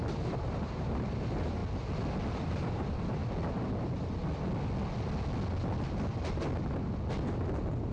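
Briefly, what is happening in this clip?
Wind buffeting a microphone held out of a moving passenger train, over the steady running noise of the coaches on the track.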